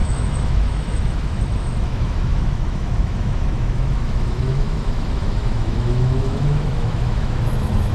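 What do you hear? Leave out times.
Car engine and road noise, steady throughout.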